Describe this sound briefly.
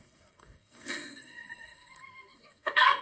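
Small puppy vocalizing: a thin, wavering whine.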